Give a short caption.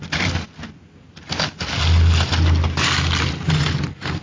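Dry fallen teak leaves crunching and crinkling in irregular crackles.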